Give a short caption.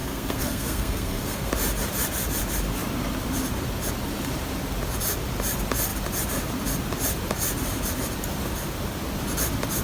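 Pencil scratching faintly on drawing paper in runs of quick, short sketching strokes, with brief pauses between runs.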